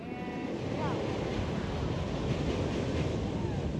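Steel floorless roller coaster train running along its track, a loud steady roar that builds in about a second and holds, with a few rider shouts over it near the start.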